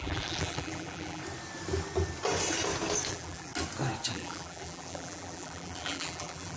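Fafda (gram-flour strips) deep-frying in hot oil in a steel kadai, with a steady sizzle and bubbling, which the cook takes as the sign the fafda are turning out right. A perforated steel skimmer scrapes and clinks against the pan as it turns them, loudest a little over two seconds in.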